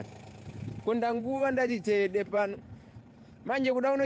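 A voice speaking in short phrases with pauses, over low steady background noise.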